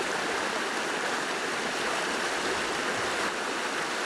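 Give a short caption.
Fast-flowing stream rushing over rocks: a steady, even rush of running water.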